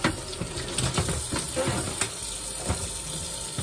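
Kitchen tap running into a stainless-steel sink as vegetables are rinsed, with a few light knocks of handling along the way.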